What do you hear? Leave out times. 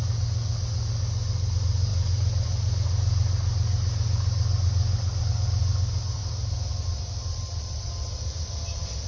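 GE ES40DC diesel locomotive's GEVO-12 engine working under throttle as it hauls a freight train toward the listener.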